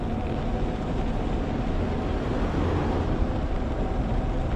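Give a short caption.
Electric bike riding on wet pavement: a steady hub-motor whine over the hiss of tyres on the wet road and wind rushing past.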